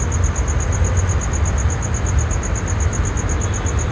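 A cricket chirping steadily, a high-pitched even pulse of about eight chirps a second, over a low rumble.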